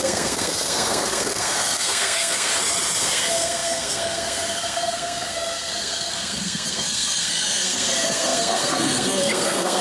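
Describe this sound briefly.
Narrow-gauge steam locomotive No. 704 arriving at slow speed and passing close, growing louder.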